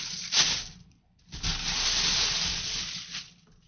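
Packaging being handled, heard as rustling and scraping: a short rustle with a sharp crinkle in the first second, then a steadier rustle of about two seconds.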